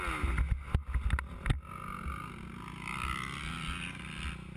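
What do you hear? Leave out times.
Suzuki 250 motocross bike's engine revving hard and backing off again and again as it is ridden round a dirt track, heard from the rider's helmet camera.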